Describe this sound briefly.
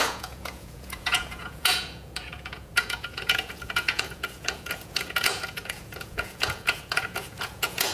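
Phillips screwdriver turning screws into a plastic bracket on an aluminium tube: irregular clicks and ticks, with a couple of short pauses.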